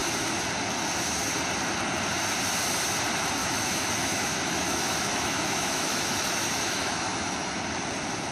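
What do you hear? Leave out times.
Several fighter jets' engines running on the runway.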